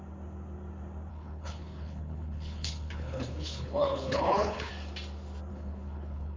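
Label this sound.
tool handling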